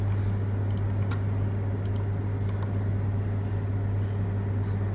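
A few faint computer mouse clicks, some in quick pairs, over a steady low hum.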